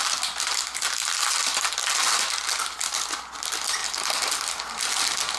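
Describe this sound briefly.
Packaging crinkling and rustling as small kit parts are handled, with scattered small clicks.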